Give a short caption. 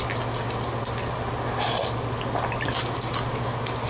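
Close-up eating sounds of a person eating beef pho: chewing, small mouth smacks and slurps of noodles, with chopsticks and a wooden spoon clicking against a ceramic bowl. A steady low hum runs underneath.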